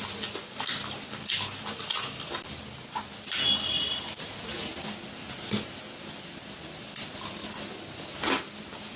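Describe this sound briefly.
Chewing and picking at a crispy fried chicken drumstick: irregular sharp crunches and wet mouth clicks.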